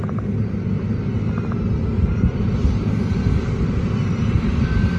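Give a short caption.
Motor grader's diesel engine running steadily while grading soil.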